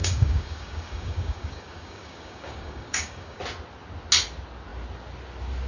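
Three crisp snaps of green bean pods being picked off the vine, one near the start and two more about three and four seconds in, over a faint low rumble.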